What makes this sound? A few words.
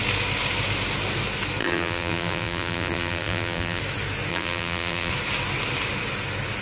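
frying rice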